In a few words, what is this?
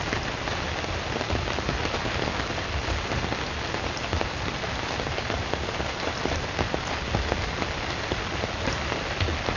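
rain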